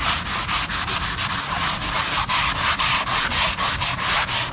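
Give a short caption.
A hand-held sanding pad scrubbed back and forth over the painted cast-iron housing of a Morris Mor-Speed drill press, prepping it for paint.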